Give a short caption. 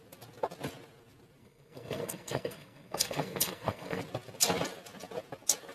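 Eating sounds from spicy octopus: chewing and chopsticks clicking against the metal tray, in scattered, irregular clicks and short noises, with puffs of breath blown out against the chili heat.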